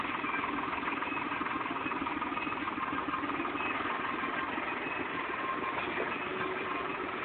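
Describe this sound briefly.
Diesel engine of a New Holland TD65 tractor running steadily as the tractor pulls a rear grading blade through loose soil.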